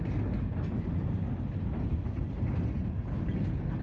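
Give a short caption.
Freight train passing at close range: loaded tank cars and gondolas roll by, their steel wheels clicking steadily over the rail joints.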